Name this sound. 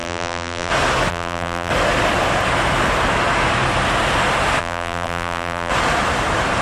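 jet airliner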